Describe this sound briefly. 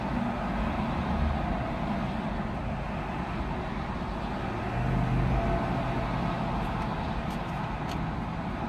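Steady vehicle and traffic noise heard from inside a parked car.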